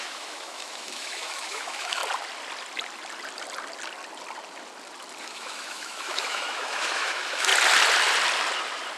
Soundscapes > Nature
Waves Lapping On The Shore
Waves lapping at the edge of the sea. Recorded on a phone.